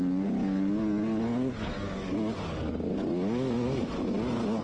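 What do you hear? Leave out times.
Yamaha YZ125X 125 cc single-cylinder two-stroke dirt bike engine under hard riding.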